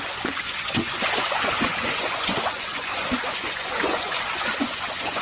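Wet mud and water sloshing and squelching as a baby elephant rolls in a mud wallow, with many small wet clicks and slaps over a steady splashy hiss. It stops abruptly near the end.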